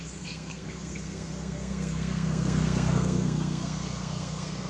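A motor vehicle passing on a nearby road: a low engine and road hum that swells to a peak about three seconds in and then fades. A few faint high chirps sound within the first second.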